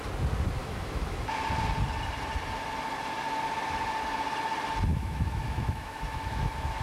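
Diesel locomotive sound: a steady high whine sets in abruptly about a second in and holds, over gusts of wind buffeting the microphone.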